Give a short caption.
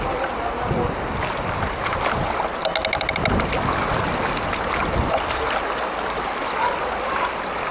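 Steady rush of flowing floodwater.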